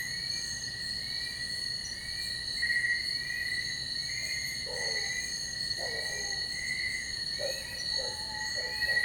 Sounds captured some hours before dawn by the valley along Calamba Road between Tagaytay Picnic Grove and People´s Park in the Sky. Birds, insects, lizards, roosters waking up and dogs barking. Less traffic by this hour of late night/early morning. WLD 2016